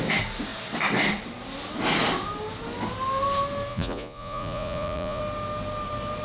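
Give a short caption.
Electric sit/stand desk's lift motor whining.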